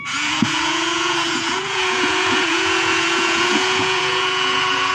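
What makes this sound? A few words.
RC excavator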